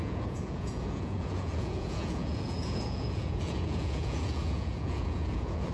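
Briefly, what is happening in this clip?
Long freight train rolling past, its cars running steadily along the rails.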